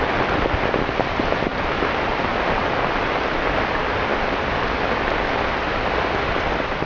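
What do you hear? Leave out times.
Torrential rain pouring down on a city street and pavement, a loud, steady, dense hiss of countless drops hitting wet ground.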